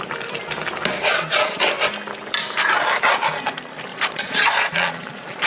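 Metal spoon stirring a thick chicken stew in an aluminium pot, scraping through the food with irregular clicks and knocks against the pot's side and bottom.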